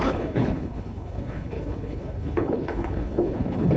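Indistinct voices in a few short bursts, over the steady low hum and hiss of an old film soundtrack.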